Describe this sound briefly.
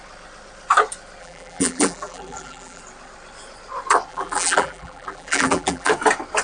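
Irregular knocks, clicks and scrapes of hands-on work at a tall metal cabinet, with an aluminium step ladder being set up and climbed.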